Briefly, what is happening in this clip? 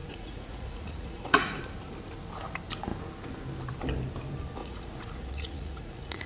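A person biting into and chewing crisp fried sabudana vada (sago fritters): soft chewing broken by scattered crunchy bites.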